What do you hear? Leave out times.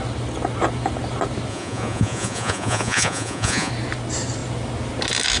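Small plastic Lego pieces clicking and being handled, with a few sharp clicks, and a brief papery rustle as the instruction booklet page is turned.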